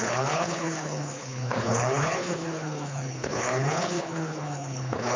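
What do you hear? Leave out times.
Subaru WRX turbocharged flat-four revved again and again through a side-exit exhaust.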